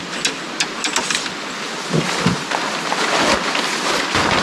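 A few light clicks and knocks, then the large sheet of awning fabric rustling and crinkling as it is pulled out and shaken open, loudest near the end.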